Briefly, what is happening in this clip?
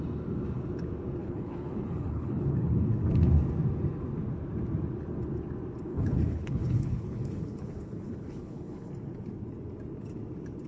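Steady low road rumble of a car driving on a highway, heard from inside the car.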